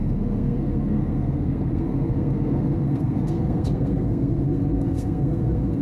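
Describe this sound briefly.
Vehicle driving along a road: a steady low rumble of engine and road noise.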